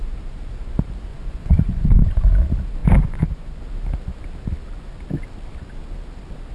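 Underwater sound of a flowing stream heard through a camera housing: a low steady rumble, with a cluster of knocks and clicks between about one and three seconds in, the loudest a single sharp knock.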